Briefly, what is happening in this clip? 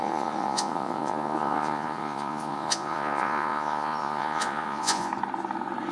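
Aerospatiale AS350B2 Ecureuil single-turbine helicopter flying low overhead.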